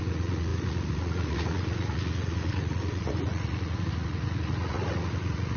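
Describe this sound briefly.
A heavy earthmoving machine's diesel engine running steadily.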